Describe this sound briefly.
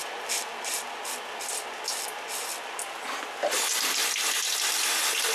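Turkish shavette's half blade scraping through lathered stubble in short strokes, a quick crackle with each pass.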